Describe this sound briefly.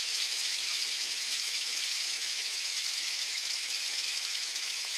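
Water pumped through a hose gushing into a flood-test tank on the outside of a window.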